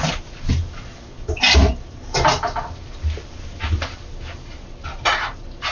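Kitchen clatter: a string of short knocks and scrapes of cookware, the loudest about one and a half seconds in, as a pot is filled with layers of pasta and meat sauce.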